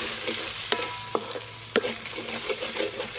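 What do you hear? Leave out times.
Eggs sizzling as they fry in hot oil and garlic in a metal wok.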